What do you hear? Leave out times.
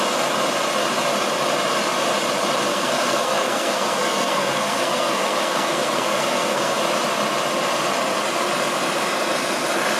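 Handheld propane torch burning with a steady hiss while it melts an HDPE filler strip into a seam.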